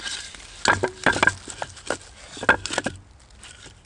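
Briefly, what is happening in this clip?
Short lengths of firewood knocking against each other as they are set down and stacked by hand.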